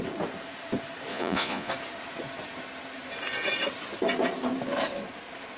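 An iron rod clattering and scraping in a brick firebox: a few light knocks at first, a grating scrape a little after three seconds in, then several loud metallic clanks about four to five seconds in.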